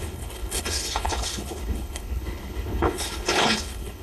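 Hand spray bottle squirting soapy water onto a gas cylinder's valve and fittings to find leaks. It gives a few short sprays about a second in, then two more about three seconds in, the second of these the loudest.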